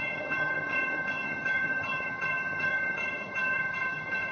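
Railroad bell ringing steadily, about two strikes a second, each strike ringing on with a clear metallic tone.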